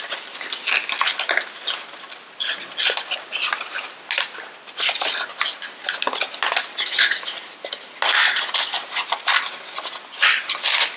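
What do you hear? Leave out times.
Tissue-foil origami paper crinkling and rustling in the hands as it is folded and creased, in quick irregular crackles.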